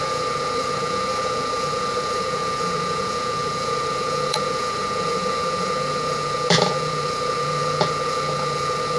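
Steady room hum, like a bathroom exhaust fan, with a constant tone in it, broken by three sharp clicks in the second half, the first the loudest.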